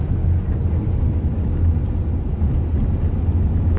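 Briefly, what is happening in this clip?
Steady low rumble of a Ford van driving over a gravel track, heard from inside the cabin.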